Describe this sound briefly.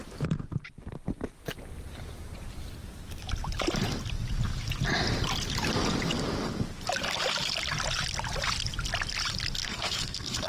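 Water sloshing and splashing in the shallows as a wire-mesh keepnet is handled and a crucian carp is put into it.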